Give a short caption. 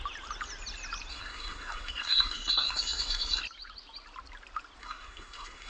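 A looped birdsong ambience: several birds chirping and trilling over a steady background hiss.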